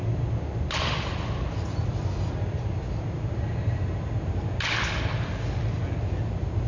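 Two baseball bat swings about four seconds apart, each a sudden sharp hit with a short swishing tail as the ball is driven into the batting-cage net, over a steady low hum.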